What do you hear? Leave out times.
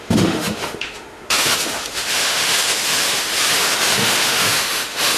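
Plastic packaging bag crinkling and rustling as it is pulled off a new miter saw inside its cardboard box.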